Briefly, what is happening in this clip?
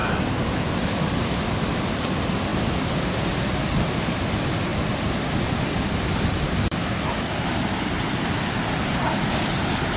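Flood-swollen river rushing steadily: a continuous, loud wash of fast-moving water.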